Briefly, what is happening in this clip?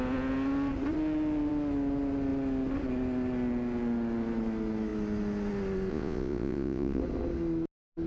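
Kawasaki ZX-10R's inline-four engine pulling under way.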